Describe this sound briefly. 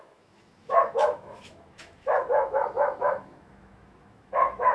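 A dog barking in the background in about five quick runs of several barks each, with short pauses between the runs.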